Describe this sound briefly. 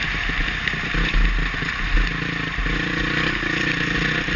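Honda CRF450R four-stroke single-cylinder motocross engine running under riding, its revs rising and falling, heard through a helmet-mounted camera.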